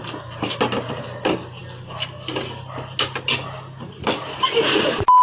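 Plates, cups and spoons clinking and knocking as they are set down on a wooden table, over a low steady hum. Near the end a loud, steady, high-pitched beep cuts in abruptly.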